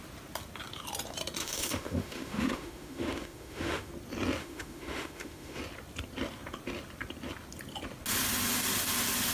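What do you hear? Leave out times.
Crisp potato chips being crunched and chewed, in irregular bites.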